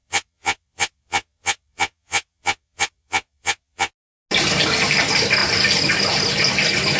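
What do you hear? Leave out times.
A guitar chord fades out.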